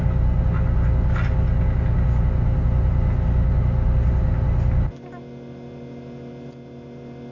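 Scissors cutting a thin rubber sheet, with a faint snip or two, over a steady low background hum. About five seconds in, the hum drops away abruptly and it goes much quieter.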